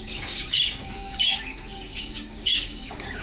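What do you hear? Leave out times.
A group of budgerigars chattering.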